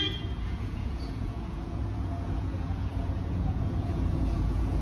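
Steady low background rumble with a faint hiss, swelling slightly about four seconds in. A short, brief sound comes just at the start.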